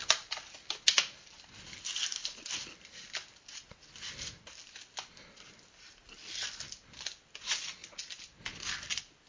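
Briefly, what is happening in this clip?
Scissors snipping and plastic wrap tearing and crinkling as a sealed box of trading cards is cut open and its packs pulled out. Irregular bursts of rustling with a few sharp clicks.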